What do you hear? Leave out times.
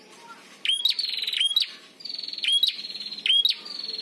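Prinia (prenjak) calling.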